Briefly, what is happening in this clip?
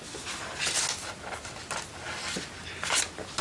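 Sheets of paper rustling and sliding as they are handled: a handful of short rustles.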